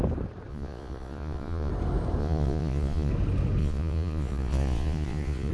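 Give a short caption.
Engine and road noise inside a Saab 9000's cabin at highway speed.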